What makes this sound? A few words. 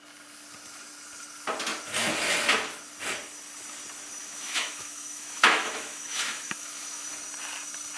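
kitchen faucet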